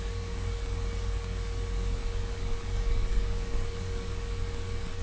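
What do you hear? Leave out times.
Steady electrical hum: a low hum with a constant mid-pitched tone over it, unchanging throughout, picked up through a webcam's microphone.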